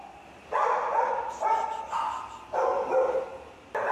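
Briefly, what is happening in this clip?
Labrador retriever puppy barking in play, a run of about seven short barks while it tugs at a leash.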